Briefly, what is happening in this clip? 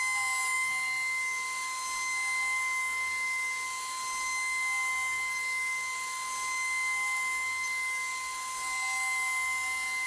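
CNC milling machine spindle running at a constant speed: a steady, high-pitched whine over a hiss, with a fainter lower tone coming and going beneath it.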